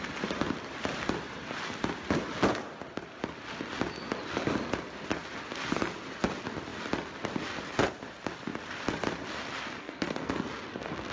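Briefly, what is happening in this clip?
Many fireworks going off without a break: a dense stream of crackling and bangs.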